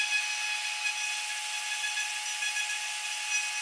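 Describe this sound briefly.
2.2 kW high-speed spindle of a Woodpecker DP1212 CNC router engraving brass with a fine bit: a steady high-pitched whine of several tones over a hiss, with small irregular peaks as the bit cuts.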